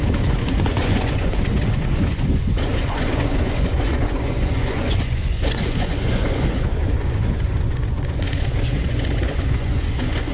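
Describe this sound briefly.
Wind buffeting the camera microphone, with knobby tyres rolling and rattling over a dirt trail as a Polygon Siskiu N7 mountain bike rides at speed.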